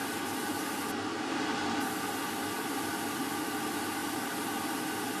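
Air spray gun spraying paint: a steady hiss of air over a constant motor hum, the highest part of the hiss easing off briefly about a second in.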